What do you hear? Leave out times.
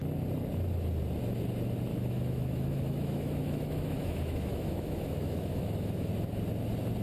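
Subaru Legacy B4 RSK's twin-turbo 2.0-litre boxer engine through a straight exhaust pipe with a single rear muffler, accelerating hard and revving, its pitch climbing several times as it pulls through the gears. Much of it is heard from a camera mounted on the moving car, with steady wind and road noise under the exhaust, and the sound changes abruptly at cuts between shots.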